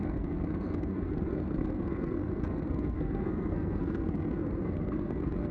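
Jet airliner cabin noise while taxiing after landing: a steady low rumble from the engines at idle, with a few faint steady tones above it.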